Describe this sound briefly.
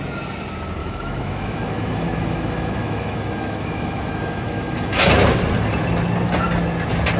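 Autocar ACX Heil Half/Pack front-loader garbage truck running on its CNG engine while its forks lift and dump a dumpster over the cab, the engine held up to drive the hydraulics.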